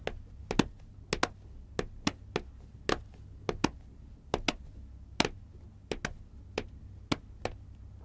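Footsteps on a hard floor: sharp, irregular steps, two to three a second, some in quick pairs as of more than one person walking, over a faint low hum.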